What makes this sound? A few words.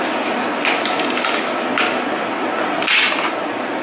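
kitchen knife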